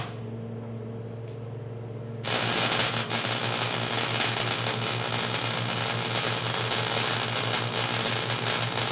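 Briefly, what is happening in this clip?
Arc welding on a steel truck frame rail, welding out a C-notch that was tacked in.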